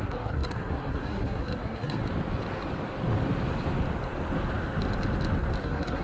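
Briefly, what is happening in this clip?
Motorcycle running steadily at road speed, with loud, constant wind rush over the microphone.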